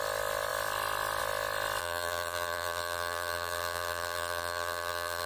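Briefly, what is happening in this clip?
Air compressor running steadily as it inflates a Kubota BX23S compact tractor's rear tire.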